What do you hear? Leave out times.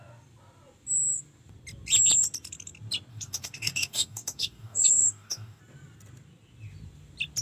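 Orange-headed thrush singing in spaced bursts.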